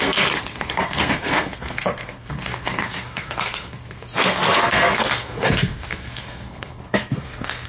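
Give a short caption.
Plastic film lid being peeled off a sealed plastic food tray.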